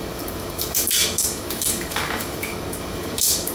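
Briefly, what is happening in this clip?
A few faint crackles and clicks from hands working a foil-wrapped Maggi stock cube, crumbling it over the chicken.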